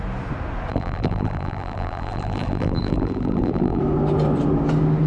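Motor traffic rumbling steadily, with a few light clicks and knocks; about four seconds in, a steady low engine hum sets in.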